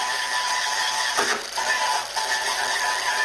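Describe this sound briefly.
Handheld rotary tool with a ball-shaped burr running at a steady high whine while grinding away the plastic of a car bumper, the burr cutting in and lifting off in short breaks.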